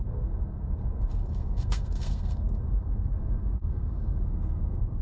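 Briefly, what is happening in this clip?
Steady low road and tyre rumble inside the cabin of a moving Tesla Model 3 Performance.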